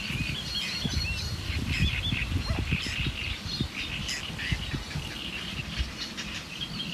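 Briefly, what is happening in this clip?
Small birds chirping and calling continuously, many short high chirps overlapping in a steady chorus.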